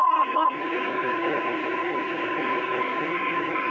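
Morse-code identifier of an ILS localizer heard over the aircraft's NAV1 receiver audio: a steady tone of about 1 kHz keyed in dashes and a dot, ending about half a second in. After it only the steady cabin drone of the airplane comes through the intercom.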